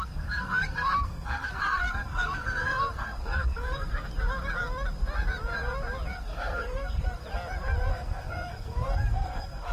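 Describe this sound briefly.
A large flock of geese honking, many calls overlapping in a continuous chorus that grows gradually louder, over a low rumble and a faint steady high whine.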